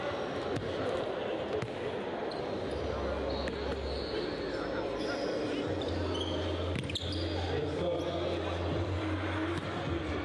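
A basketball is dribbled on a hardwood gym floor under a steady murmur of crowd talk, with a few short, high sneaker squeaks.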